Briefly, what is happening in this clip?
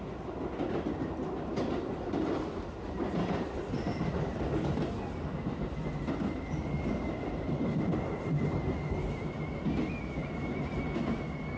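Tobu Tojo Line electric commuter train running, heard from inside the passenger car.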